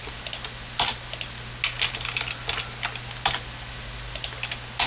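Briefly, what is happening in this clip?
Sparse, irregular keystrokes and clicks on a computer keyboard and mouse as Blender keyframes are set, faint over a steady low hum.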